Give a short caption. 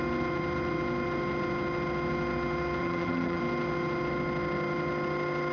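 Electric RC helicopter (Mikado Logo 500 with a Scorpion brushless motor) heard from its own onboard camera: the motor and drivetrain whine at a steady pitch. The steady headspeed is held by the speed controller's governor.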